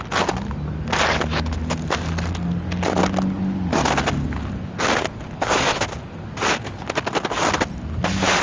Walking on a blanket of snow and ice at Rosemary's Playground.
United States, 3 February